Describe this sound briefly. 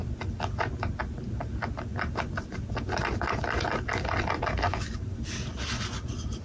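A small stick stirring and scraping glue on a piece of cardboard.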